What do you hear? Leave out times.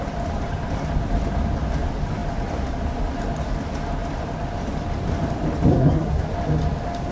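Steady rain falling, an even hiss with a faint steady hum beneath it.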